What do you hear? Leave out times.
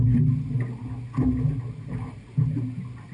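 Choppy water slapping against an aluminium boat hull.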